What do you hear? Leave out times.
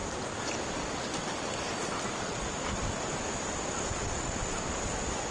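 Outdoor ambience: a steady high-pitched insect drone over a constant rustling hiss.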